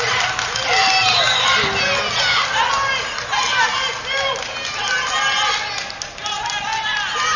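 Many voices at once, shouting and calling out over one another, from spectators and coaches around a wrestling mat, over a low steady hum.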